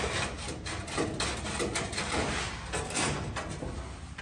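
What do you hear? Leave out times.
New brake line tubing scraping and clicking as it is pushed up through a pickup's frame rail.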